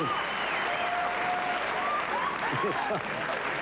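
Studio audience applauding steadily, with a few cheers and shouts heard over the clapping.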